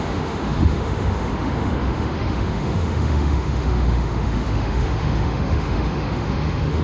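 Heavy ocean surf breaking and washing over basalt rocks, a continuous rush of churning water, with wind rumbling low on the microphone.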